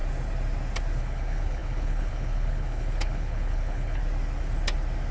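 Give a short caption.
Car engine idling steadily, heard from inside the cabin.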